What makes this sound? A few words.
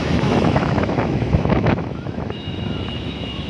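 road traffic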